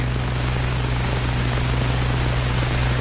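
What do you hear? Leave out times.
Steady hiss with a low electrical hum underneath, with no other sound: the background noise of an old film soundtrack.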